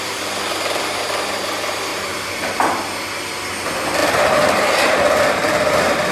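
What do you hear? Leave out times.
Hand-held electric mixer running steadily, its beaters working self-raising flour into cake batter in a plastic mixing bowl, with scattered clicks.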